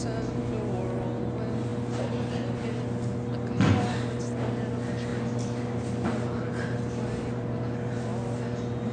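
Steady low hum with a few constant tones, like ventilation or electrical hum, with one short thump about three and a half seconds in.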